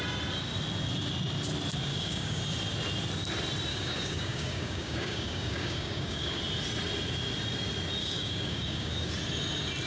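Steady low outdoor rumble, with a few faint clicks.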